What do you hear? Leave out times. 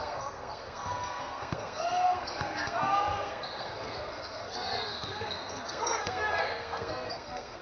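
Indoor basketball game sound: many overlapping voices of players and spectators calling out, a basketball bouncing on the hardwood floor, and several short high sneaker squeaks.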